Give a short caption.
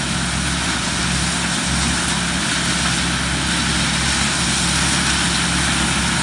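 Isuzu 6HK1 six-cylinder diesel engine of a TAMCO S7000 combine harvester running steadily while harvesting corn, with the machinery's steady whir. It grows gradually louder as the machine comes closer.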